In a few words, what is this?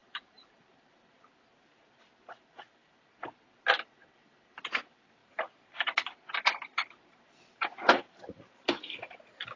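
hand tools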